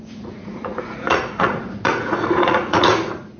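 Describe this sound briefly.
Pan support and burner parts of a glass-top gas stove being handled, knocking and clattering against the stove top: a string of irregular clanks.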